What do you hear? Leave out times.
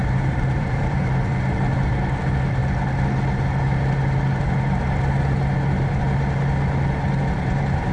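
Suzuki GrassTracker BigBoy's air-cooled single-cylinder engine running steadily at an unchanging speed, a constant low hum with no revving.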